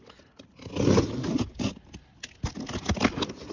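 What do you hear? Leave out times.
A cardboard box being cut open with a box cutter and its flaps pulled apart.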